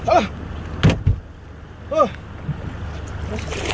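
A hooked fish is brought to the landing net beside a small fishing boat. About a second in there is a hard thump against the boat. Near the end the fish splashes at the surface as it is netted, with two short cries falling in pitch along the way.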